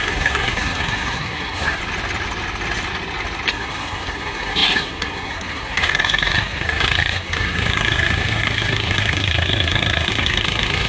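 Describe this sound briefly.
Swaraj 735 tractor's three-cylinder diesel engine running under load as it strains to pull a sand-loaded trolley out of soft sand.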